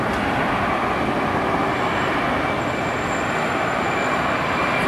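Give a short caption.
Jet engines of a Boeing 767-300 airliner running as it rolls along the runway.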